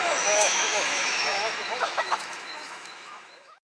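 Class 52 steam locomotive and its train moving away, a steady rushing noise with short voices over it, fading out to silence a little before the end.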